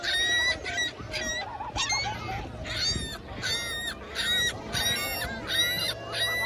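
Gulls calling over and over, about two short, sharp, pitched calls a second, as they squabble over picnic food.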